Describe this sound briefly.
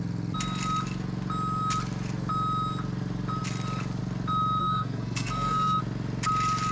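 Heavy diesel machine engine running steadily.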